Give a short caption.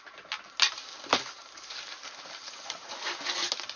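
Crumpled newspaper packing rustling and crinkling as a freshly cut shipping box is opened and the paper is handled.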